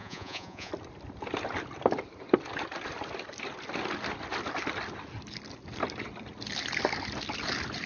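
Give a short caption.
Water poured from a plastic container splashing onto dry dirt and fallen leaves, with scattered sharp clicks through the pour.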